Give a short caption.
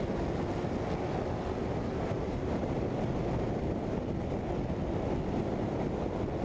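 Short-track stock car engine running hard at racing speed, heard from an onboard camera with heavy wind rush over the microphone.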